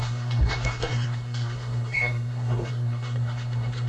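Steady low electrical hum with a few faint knocks and clicks, a dull thump under a second in, and a short high beep about two seconds in.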